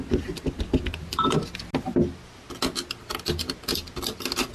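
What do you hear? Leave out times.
Quick clicks, taps and light scrapes of a small hand tool working against a glass container, picking off loose chipped pieces of glass.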